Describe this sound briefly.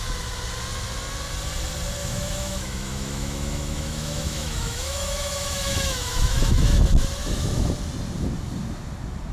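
Eachine Wizard X220S FPV racing quadcopter in flight, its brushless motors and propellers giving a buzzing whine that rises and falls in pitch with the throttle.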